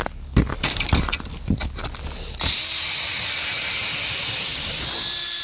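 Electric drill-driven ice auger boring through pond ice: from about two and a half seconds in, a steady whine of the motor over the hiss of the blades shaving ice, cutting off suddenly at the end. Before it starts there are a few scattered knocks and scrapes.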